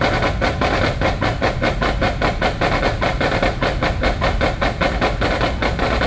National Chiang Kai-shek Memorial Hall, Taipei - percussion instrument
Students are practicing percussion instrument, Sony PCM D50 + Soundman OKM II
台北市 (Taipei City), 中華民國, 3 May 2013